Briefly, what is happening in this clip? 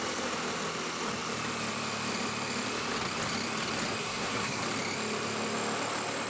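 Ryobi P519 18V One+ reciprocating saw with a 12-inch Diablo pruning blade running flat out through a 4x4, a steady loud buzz.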